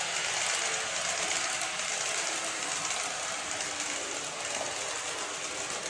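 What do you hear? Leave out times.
Model E233 series 1000 electric train running along sectional track: a steady whir and rattle of its motor and wheels on the rails.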